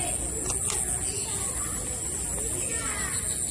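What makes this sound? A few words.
ambience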